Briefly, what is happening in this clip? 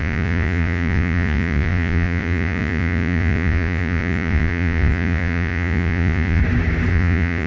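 Steady machine hum, a low drone with a fainter high whine, of the kind a running fan makes. A few faint clicks come through it as raw cornstarch is eaten from the can with a plastic spork.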